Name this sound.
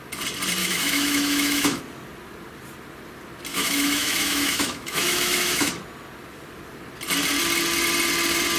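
sewing machine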